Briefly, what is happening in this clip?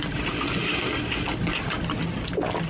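Close-miked chewing of crisp flatbread pizza: a run of soft crunches and small mouth clicks.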